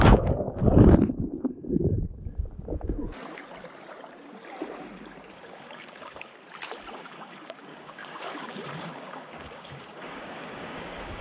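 Capsized kayak, heard from underwater: loud, muffled churning and bubbling of river water. About three seconds in, the microphone breaks the surface and the sound suddenly opens up into the steady rush of flowing river water with light paddle splashes.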